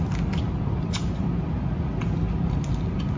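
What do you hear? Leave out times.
Crab leg shells being cracked and pulled apart by hand, a string of sharp, irregular clicks and snaps, with eating sounds close to the microphone, over a steady low hum.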